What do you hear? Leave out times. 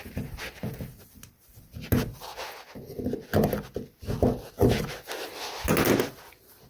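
Pliers clicking, scraping and knocking against the metal body of an air-brake tractor protection valve as a part is worked into its bore, with nitrile gloves rubbing. The handling noises are irregular, with a few louder knocks.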